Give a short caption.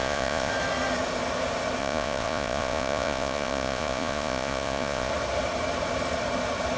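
Steady hum of a pellet grill's combustion fan running, with a low rumble underneath.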